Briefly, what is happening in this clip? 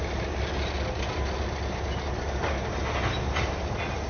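Tulsa-Sapulpa Union Railway diesel locomotive running past with a steady low engine rumble as it pulls freight cars, with scattered clicks and clanks from the train.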